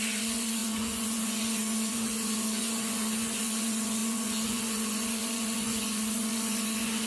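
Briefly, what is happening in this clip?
The 2003 Waterjet WF 1630 CNC water jet cutter's 45 kW high-pressure pump running with a steady hum.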